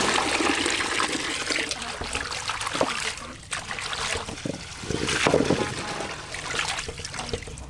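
Water pouring into a large aluminium basin of green leaves, then stopping about two to three seconds in; hands then swish and splash the leaves around in the water in irregular strokes to wash them.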